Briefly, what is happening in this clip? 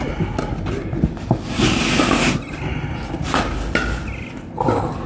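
Felt-back TPO roof membrane being peeled by hand off the plywood roof deck.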